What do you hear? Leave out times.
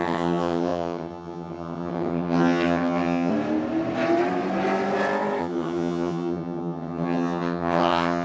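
Race cars passing at speed one after another, engines revving up and down through the gears, each note rising and falling in pitch as a car goes by.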